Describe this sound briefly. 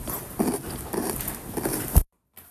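Close-up crunching of a chewed milk chocolate bar with puffed rice, an irregular crackle of small clicks.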